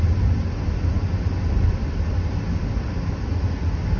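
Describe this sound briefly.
Steady low rumble of road and engine noise inside a Mazda CX-30's cabin, cruising at about 50 mph with the engine near 3,000 rpm.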